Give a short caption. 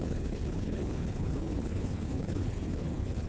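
Harley-Davidson Low Rider S motorcycle with a Milwaukee-Eight 117 V-twin running steadily while under way, mixed with wind and road rush on a helmet-mounted microphone.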